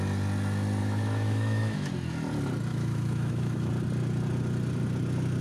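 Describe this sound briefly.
Motorcycle engine of a tricycle heard from its sidecar, rising in pitch under acceleration.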